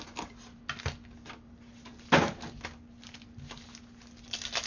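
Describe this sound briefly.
Foil wrappers of 2019 Panini Select football card packs being torn open and crinkled by hand: a run of irregular sharp crackles and rips.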